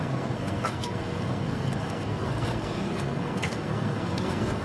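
Steady market background noise with a few light clicks and taps of a butcher's knife working a pork cut on a stainless steel table, the sharpest just under a second in.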